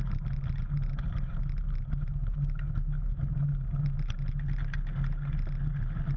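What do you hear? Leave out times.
Steady low rumble of wind and trail vibration on a handlebar-mounted camera as a mountain bike rolls down a dirt singletrack over leaf litter.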